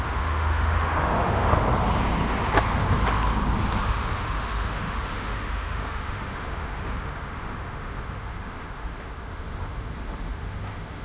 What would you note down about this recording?
"Phase II Sunday Coffee at Valentino park in the time of COVID19" soundwalk, Chapter LXXII of Ascolto il tuo cuore, città. I listen to your heart, city, Sunday May 10th 2020. First Sunday of Phase II, coffee at the Valentino Park kiosk, sixty one (but seventh day of Phase II) of emergency disposition due to the epidemic of COVID19, Start at 2:05 p.m. end at 3:04 p.m. duration of recording 58’55”, The entire path is associated with a synchronized GPS track recorded in the file downloadable here: